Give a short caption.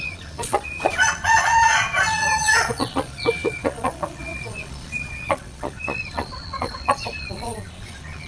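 Cuban-breed chickens clucking and calling.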